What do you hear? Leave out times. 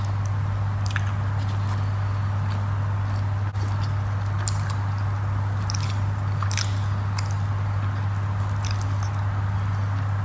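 Close mouth sounds of someone eating poori with potato curry by hand: chewing with scattered wet clicks and smacks at irregular intervals. A steady low hum runs underneath throughout.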